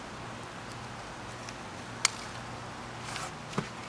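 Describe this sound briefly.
A few sharp clicks and a soft rustle as a hand handles bell pepper plants and takes hold of a pepper, over a steady low hum.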